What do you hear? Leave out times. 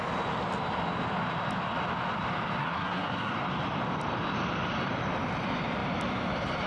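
Jet airliner engines running with a steady, loud roar and a thin, steady high whine.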